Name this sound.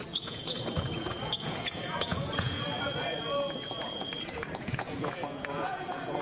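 scoring machine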